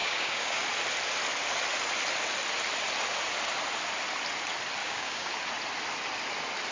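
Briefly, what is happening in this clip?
Shallow mountain stream running over rocks into a pool: a steady rush of flowing water.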